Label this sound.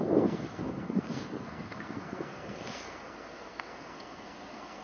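wind noise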